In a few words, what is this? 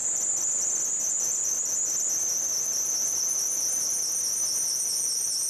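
drive belt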